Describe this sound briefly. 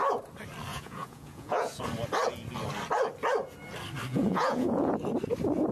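A dog barking.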